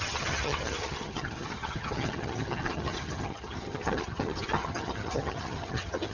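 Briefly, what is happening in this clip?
A group of young pigs jostling at a rubber tub, slurping and chomping wet feed, with a steady clatter of small wet clicks.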